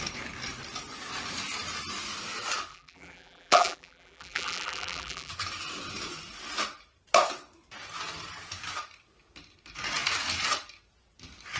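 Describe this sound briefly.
Steel drywall knife spreading and scraping thick quick-setting joint compound into drywall seams. A few long scraping strokes come first.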